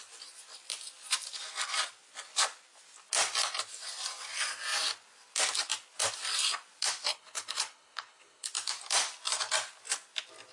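Irregular plastic clicks and scraping as a flat tool pries along the top edge of an HP Pavilion 15 laptop keyboard, releasing its retaining latches. Longer scrapes come about a third and about halfway through.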